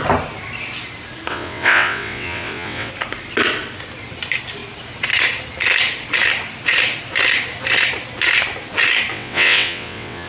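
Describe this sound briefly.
Seasoning jar knocked down on the counter, a couple of clicks.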